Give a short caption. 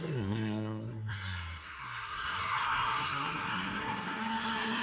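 Drift cars sliding through corners: an engine held high with tyres squealing.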